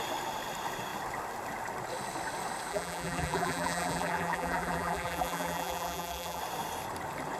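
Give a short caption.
Scuba diver breathing through a regulator underwater: a short hiss on each inhale.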